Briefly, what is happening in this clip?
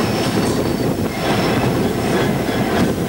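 Passenger coaches of a train rolling past at close range: a steady rumble of wheels on rail.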